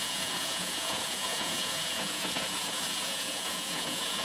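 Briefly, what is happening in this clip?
Horizontal band sawmill running as a log on its carriage is fed into the blade: a steady, bright hiss over a lower machine hum.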